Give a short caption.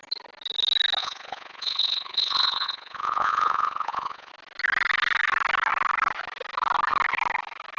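Gym ambience in a multi-court volleyball hall.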